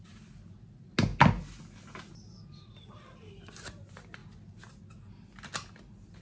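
A sharp double knock against a plastic mixing bowl about a second in, followed by faint rustles and light taps as a foil-wrapped block of butter is tipped into the bowl.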